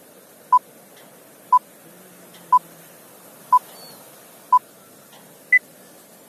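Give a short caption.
Film-leader countdown beeps.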